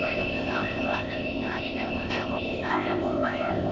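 Singapore MRT train heard from inside the car as it runs along a station platform: a constant running rumble and hum, with a steady high whine that stops about three seconds in.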